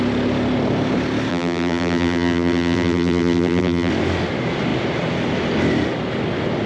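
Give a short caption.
Honda Super Cub C125's single-cylinder four-stroke engine running under way. Its note rises in several steps and drops back between them as the bike accelerates and shifts up through the gears.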